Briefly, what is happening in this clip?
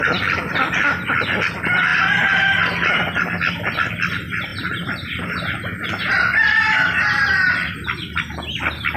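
Roosters crowing now and then.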